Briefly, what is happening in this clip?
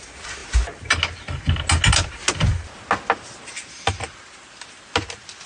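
Irregular light clicks and knocks of plastic spice shakers being taken out of a wooden overhead cabinet and set down on a counter, along with the cabinet door and its latch being handled.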